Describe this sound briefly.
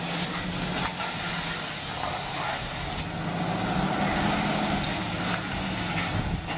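A pickup truck's engine running steadily, with a hissing noise over it and a few scattered knocks.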